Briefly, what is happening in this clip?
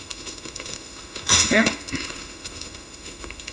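Metal ladle scooping tomato sauce in an Instant Pot's stainless steel inner pot: quiet wet scraping and faint crackly ticks.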